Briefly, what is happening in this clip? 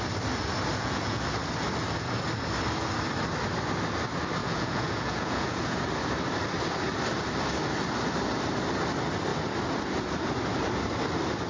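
A Class 92 electric locomotive and its long freight train of bogie tank wagons rolling close past, with a steady rumble and clatter of steel wheels on the rails.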